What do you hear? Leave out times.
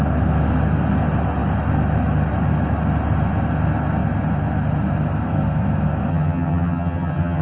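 Case 1490 tractor's four-cylinder diesel engine running steadily under load while driving its disc mowers through grass.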